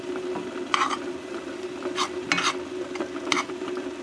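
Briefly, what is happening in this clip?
Egg scramble sizzling in a hot cast iron pan while it is stirred.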